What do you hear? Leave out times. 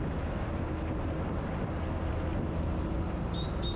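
Steady engine and road noise from inside a moving city bus.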